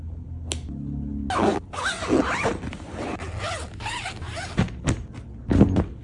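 Zipper on a fabric packing cube being pulled shut in a series of quick rasping strokes, with a few sharp clicks.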